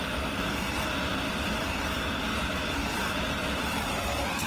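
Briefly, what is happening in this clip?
Gas soldering torch flame hissing steadily as it heats a copper piece for soldering.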